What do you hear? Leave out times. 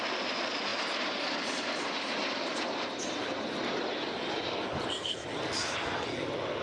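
A formation of Aero Vodochody L-39 Albatros jet trainers flying past, the steady rushing noise of their turbofan engines filling the sound.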